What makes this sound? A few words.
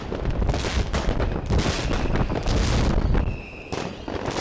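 fireworks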